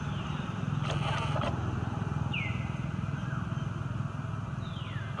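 An animal's short high calls, each falling in pitch, repeating every two to three seconds over a steady low hum. Two short stretches of hiss come about half a second in and near the end.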